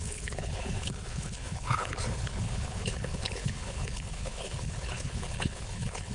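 A person chewing a mouthful of rice and thick Padang-style omelette with closed mouth, close to a clip-on microphone: steady low chewing sounds with many small wet mouth clicks.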